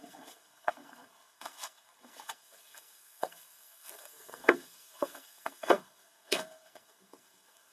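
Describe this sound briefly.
Scattered wooden knocks, taps and rustling of a person moving about and handling things.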